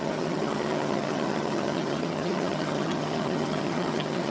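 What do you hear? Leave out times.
Steady rushing noise of a stove with a large aluminium stockpot of water at a rolling boil.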